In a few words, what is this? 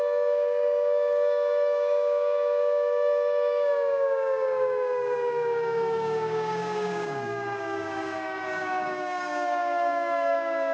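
fire siren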